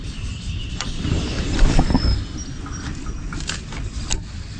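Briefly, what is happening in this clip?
Knocks and clicks from fishing gear being handled in a plastic kayak, over a low rumble.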